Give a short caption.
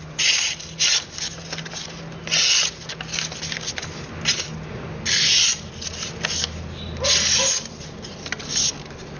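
A sharp handmade santoku kitchen knife slicing through a sheet of paper: a series of quick, crisp rasps, one per cut.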